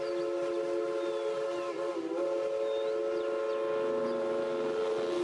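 Steam locomotive whistle blowing one long, loud blast, several notes sounding together as a chord, wavering briefly about two seconds in.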